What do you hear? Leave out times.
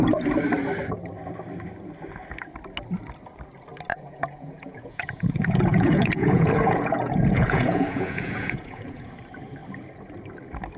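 Scuba diver's regulator exhausting bubbles on each exhale.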